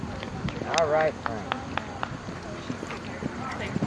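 A horse's hooves beating on the arena's sand footing at a canter, a series of sharp, fairly regular beats.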